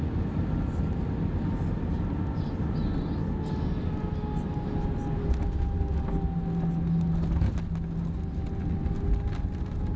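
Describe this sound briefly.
Airbus A320 cabin noise on final approach and landing: a steady rush of airflow and jet engines with a whine whose pitch sags.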